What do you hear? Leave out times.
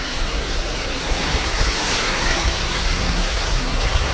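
Powerboat outboard engines running at speed through choppy water, their pitch rising and falling, over surf and heavy wind on the microphone.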